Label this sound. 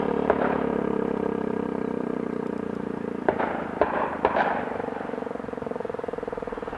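warning siren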